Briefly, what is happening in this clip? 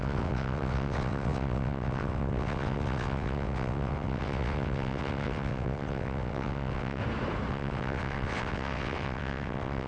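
Covered hopper wagons of a freight train rolling away over a steel truss railway bridge. The wheels rumble steadily on the rails with scattered clicks, and the sound slowly fades.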